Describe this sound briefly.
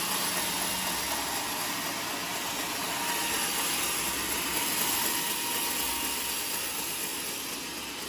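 Sawmill band saw running steadily as it cuts lengthwise through a teak log.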